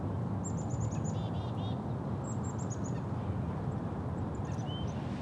Matoska Park - Matoska Park Part 2
The sound of a warm March day at Matoska Park in White Bear Lake, MN